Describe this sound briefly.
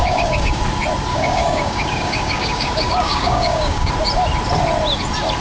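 Spotted dove cooing.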